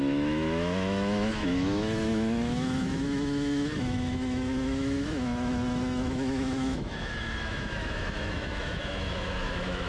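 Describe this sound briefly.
KTM 300 XC-W two-stroke dirt bike engine heard from the rider's seat, revving up again and again as the throttle is opened and shut on tight trail.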